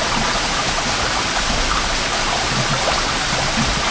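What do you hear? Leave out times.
Steady rush of a flowing creek.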